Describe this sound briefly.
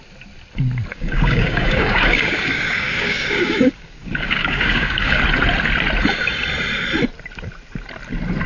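Scuba diver breathing through a regulator underwater.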